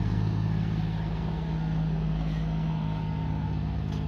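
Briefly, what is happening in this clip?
John Deere tractor's diesel engine running under load as it pulls a trolley full of sand, its pitch shifting now and then.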